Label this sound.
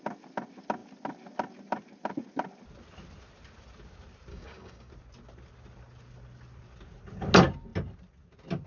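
lawn sprinkler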